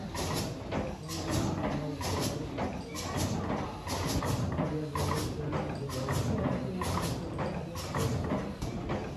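Steam mill engine running, with a regular hissing beat of steam about one and a half times a second over a low rumble.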